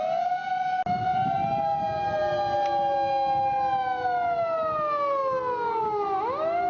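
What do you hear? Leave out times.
Sirens of several Japanese fire engines on an emergency run, overlapping, each wailing up to a held tone and sliding back down in long cycles.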